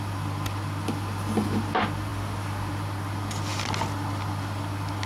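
Handling noises from an unboxing: a few light clicks and taps, one sharp click about two seconds in, and a short cluster of clicks about three and a half seconds in, over a steady low hum.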